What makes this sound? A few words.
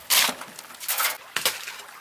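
hoe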